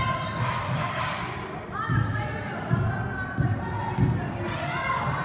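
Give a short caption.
A basketball being dribbled on a hardwood gym floor during play, a string of bounces, with players and spectators calling out in the large, echoing gym.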